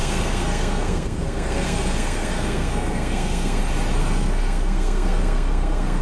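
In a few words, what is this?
jet engine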